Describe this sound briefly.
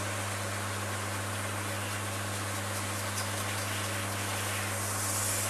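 Pressure washer spraying a fine water jet onto a car radiator core to clean its fins, the spray hissing over a steady low hum from the washer's pump motor.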